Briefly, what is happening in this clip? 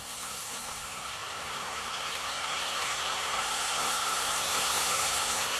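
Red wine poured into a hot cast-iron Dutch oven, sizzling and hissing as it hits the hot pot and seared meat while deglazing.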